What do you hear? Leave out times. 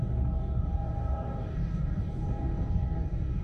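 Helicopter in flight heard from inside the cabin: loud, steady low rotor noise with a steady high whine over it.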